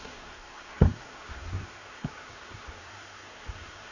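One dull thud about a second in, much the loudest sound, then a few fainter low knocks over a steady low hum: on-field sounds of cricket play picked up by the pitch microphones.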